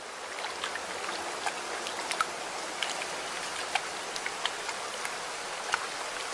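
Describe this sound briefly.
Lake water lapping on rocks: a steady wash of small splashes and drips.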